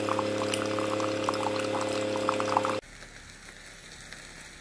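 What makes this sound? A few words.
shower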